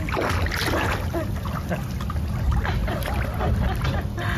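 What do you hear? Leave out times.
Swimming-pool water sloshing and splashing as a man wades and moves a baby's inflatable float, in irregular swishes.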